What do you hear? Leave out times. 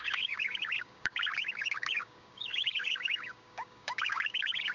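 Budgerigar chattering: quick runs of chirps with brief pauses between them.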